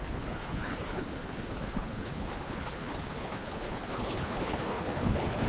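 Sea surf washing onto a sandy beach, a steady rushing noise with wind buffeting the microphone; it gets a little louder about five seconds in.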